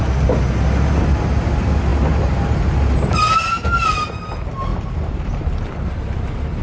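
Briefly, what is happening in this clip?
A bus engine and body running with a steady low rumble over a rough gravel mountain road.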